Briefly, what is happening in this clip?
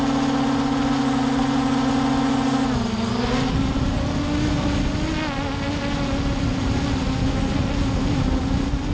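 Brushless motors and propellers of a Hubsan H501S quadcopter, recorded close up from a camera mounted under the drone: a steady buzzing hum whose pitch wavers as the throttle changes.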